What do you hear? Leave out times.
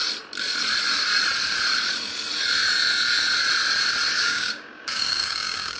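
Homemade 775 DC-motor angle grinder's abrasive disc grinding the edge of a rusty scissor blade to sharpen it: a loud, steady rasping hiss.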